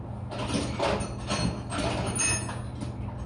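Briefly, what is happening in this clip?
Loose metal sockets and hand tools clinking and rattling in irregular bursts while someone rummages for the right size socket, over a steady low hum.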